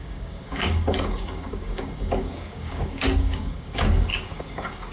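A few light clicks and knocks on a wooden panel door, then its round doorknob is turned with a latch click about four seconds in.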